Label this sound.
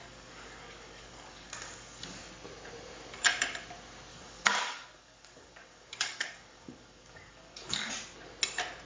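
hand tools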